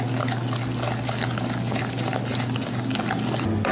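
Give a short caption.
Wire whisk stirring a thick semolina batter in a plastic bowl, with many small irregular clicks of the wires against the bowl.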